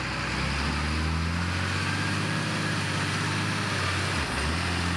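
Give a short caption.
John Deere 8100 tractor's six-cylinder diesel engine running under load while hauling a full trailer of sugar beets, its pitch shifting up and down.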